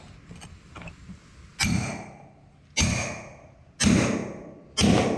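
Four hammer blows about a second apart on a hand-held top tool, clinching a forged collar around two steel rings on a collaring anvil. Each blow is a sharp metal-on-metal strike with a short ring that dies away over about half a second.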